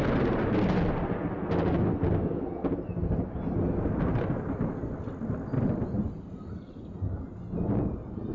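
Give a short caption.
Thunder from a close lightning strike.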